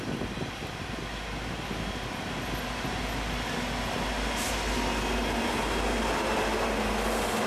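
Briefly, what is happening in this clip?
Norfolk Southern diesel freight locomotive approaching and passing close by, its engine running with a steady low drone.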